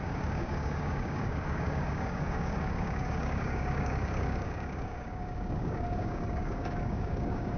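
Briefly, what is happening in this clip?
Farm tractor engine running steadily as the tractor drives along a dirt track, heard from the open driver's seat, with a thin whine over the engine noise.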